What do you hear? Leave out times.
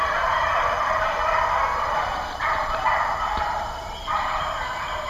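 Pack of beagles baying in chorus while running a rabbit on its scent trail, many voices overlapping almost without a break, with a few brief lulls.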